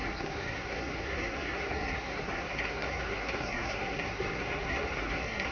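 Distant 060-DA (LDE2100) Sulzer diesel-electric locomotive running steadily as it draws a freight train slowly closer, a faint low rumble with a light engine hum. Faint repeated chirps sit above it.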